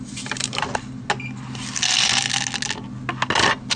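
Small tablets clicking and rattling on a plastic pill counting tray and pouring into a plastic prescription vial, with a dense rattle of pills sliding in about two seconds in. A sharp knock near the end.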